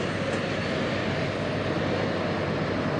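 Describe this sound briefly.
Peterbilt semi truck's diesel engine running amid heavy road noise.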